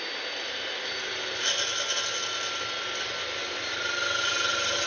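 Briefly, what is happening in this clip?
Makita LC1230 cold cut metal chop saw starting up with a steady whine.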